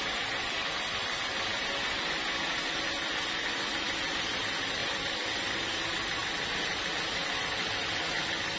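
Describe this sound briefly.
A sawmill running with a steady, unbroken machine noise that holds one level throughout.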